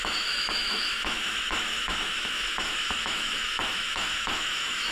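Chalk on a blackboard while handwriting is written: irregular taps and short strokes, about two or three a second, over a steady background hiss.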